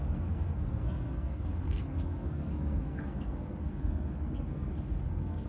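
Outdoor ambience: a steady low rumble, with faint, short, high bird chirps now and then.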